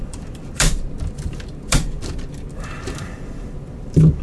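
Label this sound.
card holders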